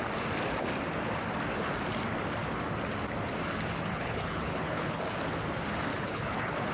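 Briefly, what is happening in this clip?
Wind rushing over the microphone.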